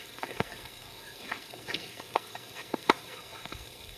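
Tennis ball strikes and bounces during a rally on an outdoor hard court: a handful of sharp, single knocks, with the loudest about three seconds in.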